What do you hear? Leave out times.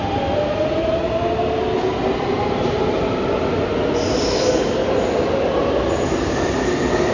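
Taipei Metro C321 steel-wheel metro train pulling out of the station: its traction motors whine in several tones that rise steadily in pitch as it gathers speed, over the rumble of the wheels on the rails.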